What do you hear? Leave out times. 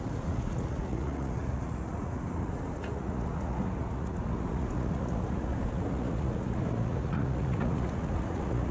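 Car traffic on a snowy street.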